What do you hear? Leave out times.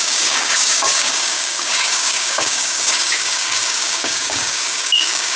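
Lamb karahi sizzling in oil in a steel karahi pan.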